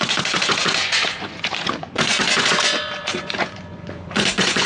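VFC HK416A5 gas blowback airsoft rifle firing three rapid strings of sharp clacking shots, with a metallic ring hanging on after the middle string.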